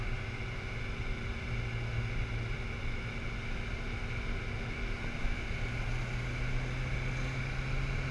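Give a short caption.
Motorcycle engine running steadily while riding, its low drone under continuous wind and road rush on the microphone; the engine note rises and falls slightly through the curves.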